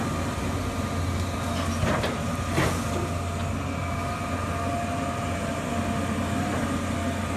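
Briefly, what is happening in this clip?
John Deere tracked excavator's diesel engine running steadily under load as it clears trees.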